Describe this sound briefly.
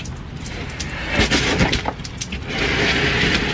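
Steady rain with scattered drops ticking, while a large plastic pot of potato plants is shifted across a concrete patio.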